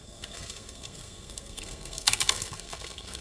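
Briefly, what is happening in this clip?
Cooking at the stove: a metal ladle stirs and scrapes in an aluminium pot of hot water as curry paste is dissolved.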